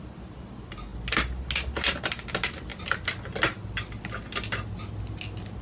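A run of small, sharp clicks and taps, the loudest about one and a half seconds in and again about three and a half seconds in: makeup items and cases being picked up, handled and set down on a table.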